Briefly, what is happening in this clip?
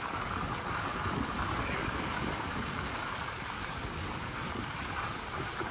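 Car driving along a wet, mud-covered road: a steady hiss of tyres on the wet surface, with engine and road noise underneath.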